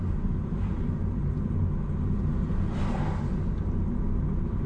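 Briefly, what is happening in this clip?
Steady low road rumble of a car driving at speed, heard from inside the cabin.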